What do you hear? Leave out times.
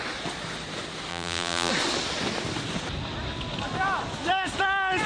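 Wind buffeting the camera microphone and a snowboard hissing and scraping over packed snow during a downhill run, with short shouts over it.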